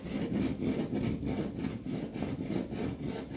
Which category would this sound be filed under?
Sound effects > Objects / House appliances